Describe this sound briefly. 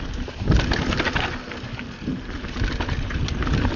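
Mountain bike descending rough dirt singletrack.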